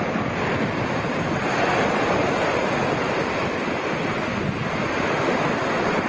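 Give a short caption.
Small waves breaking and washing up a sandy beach in a steady rush of surf that swells and eases, with wind on the microphone.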